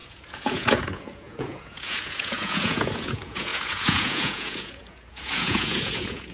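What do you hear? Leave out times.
Rummaging through a bin of mixed goods: a plastic bag and wrapping paper crinkling and rustling in three long spells.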